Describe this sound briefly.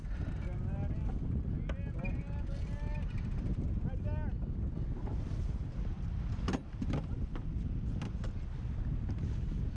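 Wind buffeting the microphone and water rushing along the hull of a sailboat under way during a tack.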